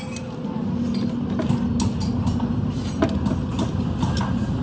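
A steady low mechanical drone with a few faint clicks scattered through it.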